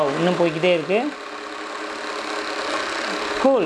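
Small electric motor of a toy ATM money bank drawing a paper banknote into its slot, running steadily and stopping abruptly near the end, with a short voice over the first second.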